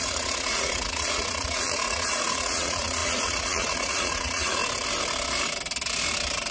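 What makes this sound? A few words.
motor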